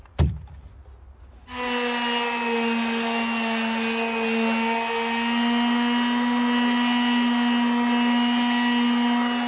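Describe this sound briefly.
Pine board edge sanded by hand with sandpaper: faint scratchy rubbing strokes with a few sharp knocks.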